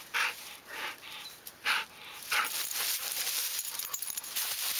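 A Rhodesian ridgeback–American bulldog mix panting in a few short, breathy bursts while rolling in dry fallen leaves. From about halfway through, the crackle and rustle of the leaves under her becomes continuous.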